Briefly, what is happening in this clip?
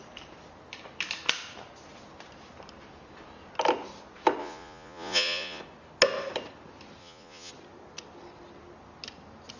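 Wrench and socket clinking and knocking on metal in a car's engine bay, as the 17 mm nuts of an engine mount are worked loose: irregular sharp clanks, some ringing briefly.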